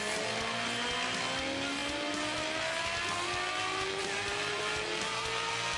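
2004 Yamaha R6's inline-four engine under load on a chassis dyno, revving up in a long pull. It drops in pitch just after the start, then climbs steadily in pitch to the end.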